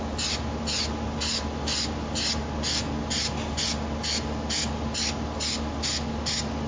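Aerosol can of Flex Seal liquid rubber spraying, the hiss swelling and fading in an even pulse about twice a second.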